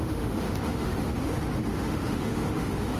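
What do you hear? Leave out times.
Steady jet-engine and airflow rumble inside the cabin of a Boeing 737-500 with CFM56-3 engines as it touches down and rolls out on the runway.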